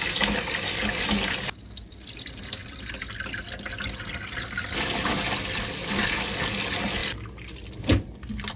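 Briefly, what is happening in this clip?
Tap water running into a stainless steel bowl while hands rub, squeeze and splash Chinese mallow (aeuk) leaves, scrubbing them to wash out the grassy smell until the rinse water runs clear.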